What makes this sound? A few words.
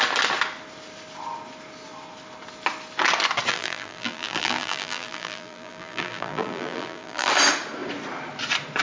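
spoon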